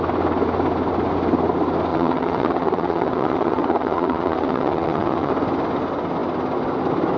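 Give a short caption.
Military Cougar helicopter flying overhead with a slung fire bucket.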